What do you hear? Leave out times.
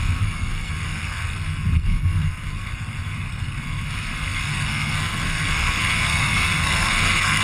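Steady tyre and wind noise of a car driving, heard from inside the car.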